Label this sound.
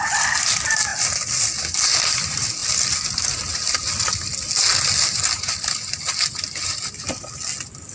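rooster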